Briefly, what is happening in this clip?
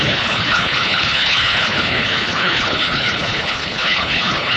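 A colony of black-tailed gulls calling: a dense, continuous chorus of many overlapping cries.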